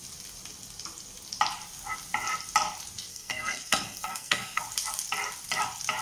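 Chopped garlic sizzling in hot oil in a frying pan. From about one and a half seconds in, a metal spoon stirs it, scraping and knocking against the pan in repeated strokes, roughly two a second.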